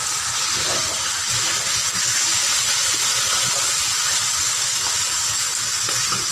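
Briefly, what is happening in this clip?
Chicken pieces and potato chunks sizzling steadily in hot oil in a frying pan while being stirred with a wooden spatula.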